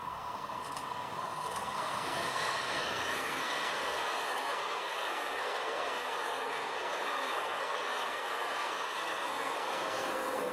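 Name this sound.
passenger train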